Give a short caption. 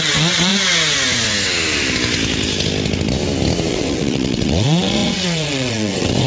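Two-stroke chainsaw engine running unloaded.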